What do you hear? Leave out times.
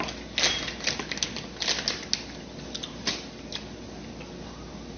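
Crinkling of a small plastic Skittles bag as candies are taken out of it.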